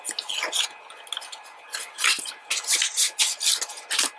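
Photo cards being handled and slid into a paper sleeve: a string of short papery rustles and scrapes, the loudest a little over two seconds in and again just after four seconds.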